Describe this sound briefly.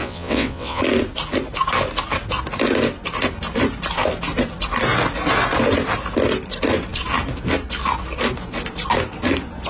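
Hard clear ice chunks being bitten and chewed.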